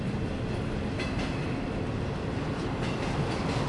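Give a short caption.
Westbound BNSF freight train of empty intermodal flatcars rolling past on the climb up Cajon Pass: a steady rumble with wheel clicks over the rail joints.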